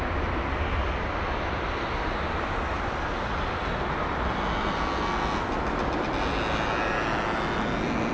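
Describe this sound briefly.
Airbus A380's four Rolls-Royce Trent 900 turbofans at taxi power as the airliner taxis past.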